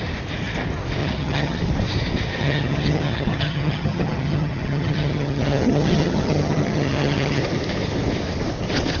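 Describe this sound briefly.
Wooden sled's runners scraping and rumbling over packed snow on a fast downhill run, with wind buffeting the microphone.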